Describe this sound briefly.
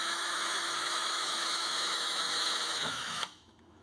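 Cordless drill boring a pilot hole through a snowmobile skid rail.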